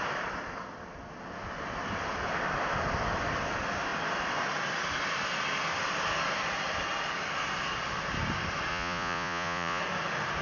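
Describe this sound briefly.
Steam from the A1 Pacific steam locomotive Tornado hissing loudly and continuously as it blows out through the engine shed doorway, with a few deep low thumps along the way.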